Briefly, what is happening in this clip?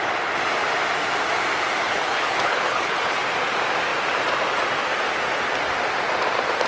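A small mountain creek running over rocks.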